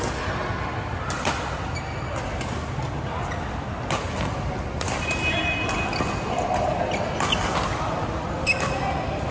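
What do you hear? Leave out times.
Badminton rackets hitting a shuttlecock during a doubles rally.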